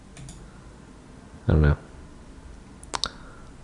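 Computer mouse clicks over near silence: a couple of faint clicks about a third of a second in and a sharper double click just after three seconds, as a dropdown option is picked. A short muttered phrase falls between them.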